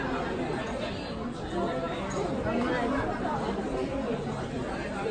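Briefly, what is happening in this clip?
Steady chatter of many overlapping voices: diners talking in a busy restaurant dining room.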